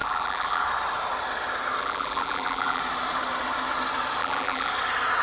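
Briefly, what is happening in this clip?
Soundtraxx Tsunami sound decoder in HO scale Conrail GE B36-7 model locomotives, playing a simulated GE FDL-16 diesel engine running through the models' small speakers. It grows steadily louder as the locomotives approach.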